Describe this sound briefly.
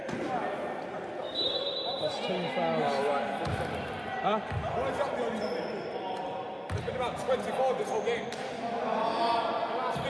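A basketball dribbled and bouncing on a wooden sports hall floor during play, with players' voices calling out, all echoing in the large hall.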